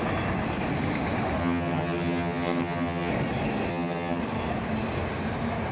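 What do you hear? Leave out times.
Freight train of autorack cars rolling past at close range: a loud, steady rumble and rattle of steel wheels on the rails.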